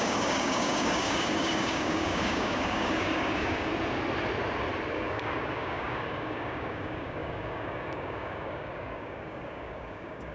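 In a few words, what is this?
jet airliner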